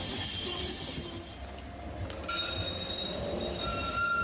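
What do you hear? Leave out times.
Modern street trams running on rails, with high, steady squealing tones from the wheels over a low rumble.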